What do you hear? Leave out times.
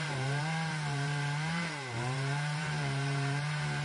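STIHL MS381 two-stroke chainsaw cutting through a fallen sengon log.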